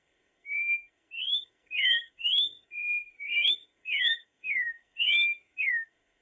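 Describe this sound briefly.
Troupial (João-pinto) singing: runs of short, clear whistled notes, some rising and some falling, repeated in quick phrases with brief pauses between them.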